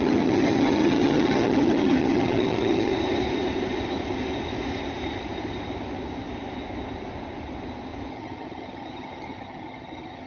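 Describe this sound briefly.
Freight train of high-sided box wagons hauled by a Class 66 diesel locomotive, rolling past.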